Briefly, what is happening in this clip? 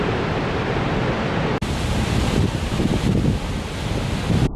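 Rushing water of a creek and waterfall, a steady noisy hiss.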